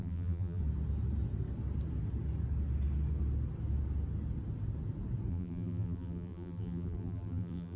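Steady low rumble in the background, a little stronger about two and a half to three and a half seconds in.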